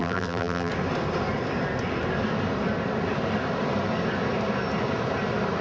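Steady, loud city street noise: an unbroken rumble of passing vehicles.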